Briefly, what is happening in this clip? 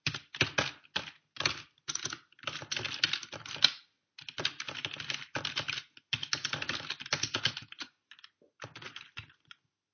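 Typing on a computer keyboard.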